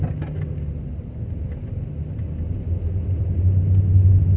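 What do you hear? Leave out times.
Low rumble of a car driving slowly on wet pavement, heard from inside the cabin.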